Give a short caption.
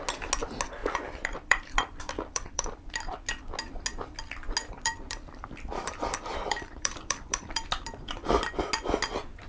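Chopsticks clicking and scraping against porcelain bowls at a meal, in many quick sharp clicks, with chewing.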